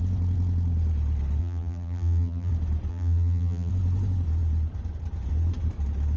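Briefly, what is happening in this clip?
1951 Morgan Plus 4's four-cylinder engine, fitted with a racing cam, running under way. Its note rises and falls several times as the car accelerates and changes gear, with wind and road noise around it.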